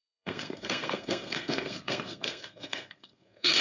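Plastic packet of gulab jamun ready mix crinkling as it is handled and opened. The sound is a dense run of quick rustles and crackles that pauses briefly and then comes back louder near the end.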